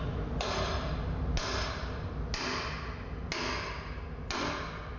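Hammer blows on a welded steel T-joint clamped in a vise: seven ringing metal strikes about a second apart. The blows bend the piece to test a weld seam laid with pure argon shielding gas.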